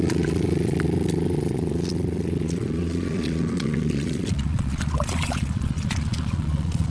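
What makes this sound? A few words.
engine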